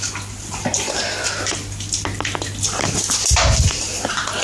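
Irregular sharp clicks and taps of a Shiba Inu's claws and paws on a concrete floor as it scrambles after tossed food, with a louder thump about three and a half seconds in.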